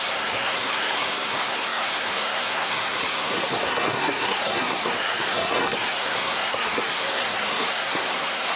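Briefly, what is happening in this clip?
Steady, loud roar of Iguazu Falls.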